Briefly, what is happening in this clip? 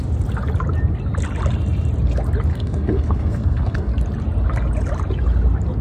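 Water lapping and trickling against the side of a Northstar Northwind 16 canoe heeled over with its gunwale riding just above the surface.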